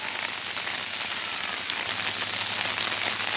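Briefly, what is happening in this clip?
Heavy rain falling steadily on a wet road, a constant hiss.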